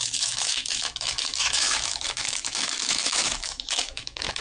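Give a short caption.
A pack of Bowman baseball cards being opened by hand.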